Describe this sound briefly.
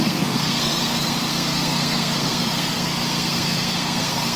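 Tru-Cut HS-70 bandmill's engine running at a steady speed.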